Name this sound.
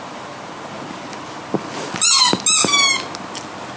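squeaky toy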